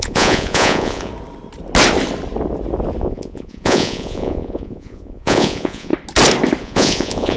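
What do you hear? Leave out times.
Single shots from AK-pattern assault rifles: about twenty sharp cracks at irregular intervals, some in quick pairs and clusters, with a low rumble underneath.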